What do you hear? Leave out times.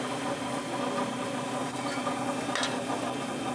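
Many people talking over a steady mechanical hum, with a few sharp clicks.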